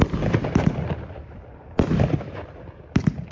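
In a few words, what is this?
fireworks cake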